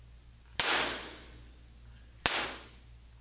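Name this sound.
clap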